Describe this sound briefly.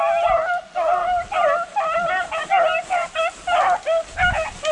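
Pack of beagles baying nonstop, several voices overlapping in a steady chorus of short wavering bawls: hounds in full cry running a rabbit's scent trail.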